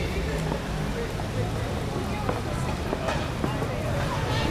Soundscapes > Urban
LNDN SOUNDS 041
bustling, city, london, market, neighbourhood